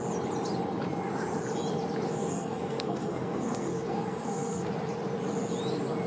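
An engine running steadily with a constant drone, with birds chirping over it.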